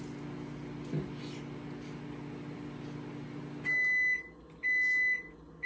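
Microwave oven running with a steady hum, which stops about three and a half seconds in; it then beeps its end-of-cycle alert, a high single-tone beep about once a second, three times.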